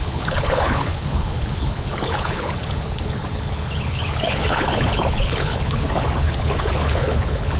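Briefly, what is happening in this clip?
Shallow river water splashing and swirling around a person's legs as he wades and guides a canoe against the current.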